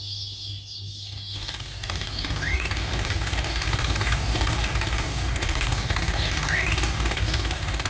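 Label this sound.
wooden sticks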